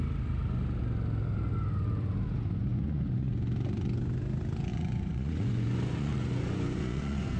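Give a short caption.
ATV (quad bike) engine running while riding, its pitch rising and falling again and again with the throttle.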